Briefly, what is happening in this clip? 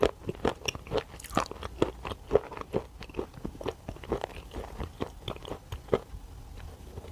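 A person chewing dry black shale clay.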